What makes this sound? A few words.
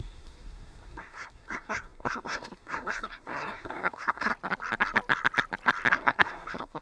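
duck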